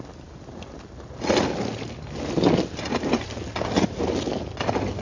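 Lumps of burnt lime being scooped and moved, heard as irregular crunching and scraping in several bursts that begin about one and a half seconds in.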